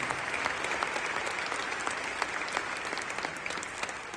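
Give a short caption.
A stadium crowd of supporters applauding, with many close hand claps.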